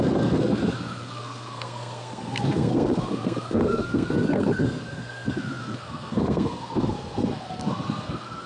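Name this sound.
siren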